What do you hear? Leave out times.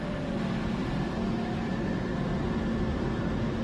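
Steady whir of artificial foam-snow machines blowing snow over a crowd, with a low hum and crowd voices faintly underneath.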